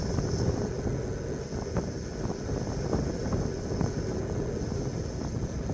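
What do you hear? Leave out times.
Wind rushing over a bike-mounted camera's microphone and road bike tyres humming on the asphalt, growing steadily louder as the bike picks up speed downhill.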